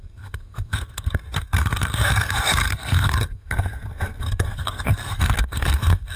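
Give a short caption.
Fillet knife slicing and scraping through a salmon fillet, heard through a GoPro mounted on the knife itself, so each stroke comes through as close, loud scraping and knocking over a low handling rumble. The strokes come in runs with short pauses, busiest in two long stretches.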